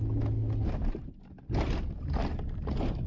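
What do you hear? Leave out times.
Dodge Dakota pickup heard from inside its cab: the engine runs and accelerates toward a jump ramp, its pitch rising and falling a few times.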